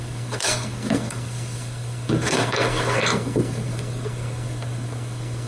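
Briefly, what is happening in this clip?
Hand tools and wiring being handled.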